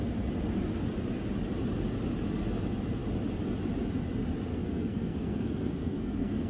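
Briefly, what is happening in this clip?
Automatic car wash working over the car, heard from inside the cabin: its brushes and water spray make a loud, steady wash of noise on the body and windows.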